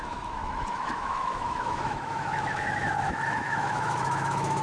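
Steady high whine from power lines near a tornado, drifting slightly lower in pitch, which the storm chaser puts down to the power lines; a low hum joins about two seconds in.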